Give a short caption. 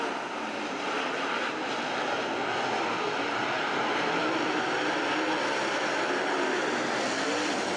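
A pack of dirt-track race cars running laps at full throttle: a loud, continuous engine drone.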